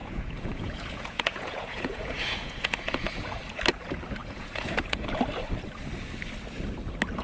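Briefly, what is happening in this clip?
Water sloshing and slapping against a kayak, with wind buffeting the microphone and frequent short, irregular knocks.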